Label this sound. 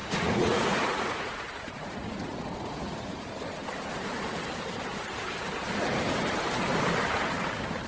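sea waves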